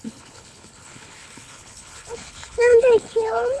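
A high-pitched voice calls out in the second half, after about two seconds of quiet.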